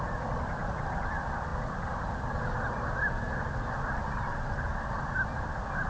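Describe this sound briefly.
A huge flock of migrating snow geese and sandhill cranes calling in flight: a dense, unbroken chorus of many overlapping calls, over a low steady rumble.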